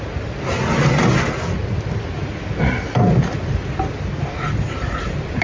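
Cookware being moved around on a steel stove top: a scraping slide about a second in, one loud clunk around the middle, and a few quick clicks of a wooden spatula against the pan near the end.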